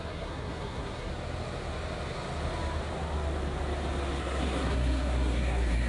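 Diesel engines of light trucks, a Mitsubishi Colt Diesel and a Hino dump truck, pulling up a hill toward the microphone: a low engine drone that grows louder as they approach.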